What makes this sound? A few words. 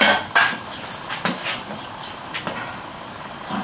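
rubber bands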